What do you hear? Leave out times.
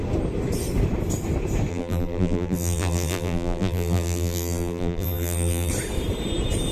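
A passenger train running along the track, heard from aboard a coach: a steady rumble with the wheels clicking and squealing over the rails.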